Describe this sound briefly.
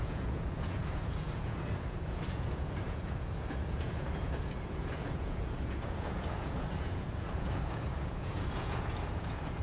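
A train rolling past close by: a steady, heavy rumble of wheels on rail, with scattered clicks from the wheels over the track.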